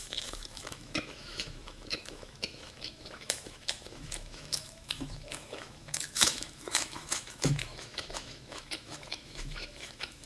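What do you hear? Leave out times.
Close-miked eating: a person chewing and biting luchi scooped with curry and a raw spring onion, with wet chewing and many crisp crunches. Clusters of louder crunches come several times.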